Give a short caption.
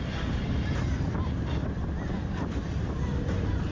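A steady low machine drone of amusement ride machinery.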